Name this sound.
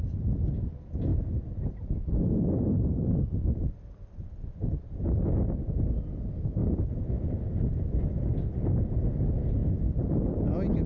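wind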